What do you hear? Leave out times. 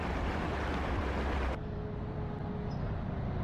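Shallow river water running over stones, a steady rush.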